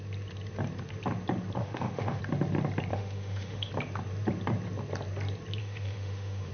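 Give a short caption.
Wooden madhani (hand churner) spun back and forth by hand in a plastic bowl of thick yogurt, churning out the lumps: irregular wet sloshing and slapping with quick clicks throughout.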